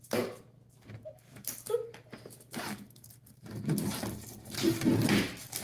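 A few sharp clicks and taps from a metal tin being handled, then, from about three seconds in, a dense crinkling and tearing as the clear plastic shrink wrap is peeled off it.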